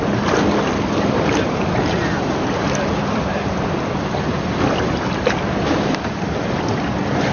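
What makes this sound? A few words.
wind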